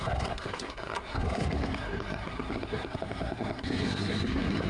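Paramotor's two-stroke engine starting: a couple of short sputters, then it catches about one and a half seconds in and runs with a rapid, even firing beat, settling to a steadier idle near the end.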